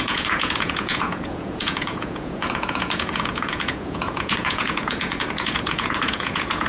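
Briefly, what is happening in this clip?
Typing on a Duck Octagon v2 mechanical keyboard with lubed vintage Cherry MX Black linear switches on 55 g springs, a stainless steel plate and GMK keycaps. The keystrokes come in dense runs broken by short pauses.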